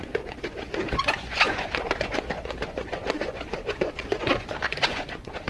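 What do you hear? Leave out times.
A 260 latex modelling balloon squeaking and creaking in rapid strokes as it is twisted round and round into small bubbles, with a few louder squeaks spread through.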